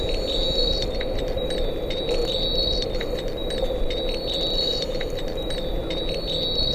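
A steady buzzing hum with thin high tones held over it and faint ticks recurring throughout.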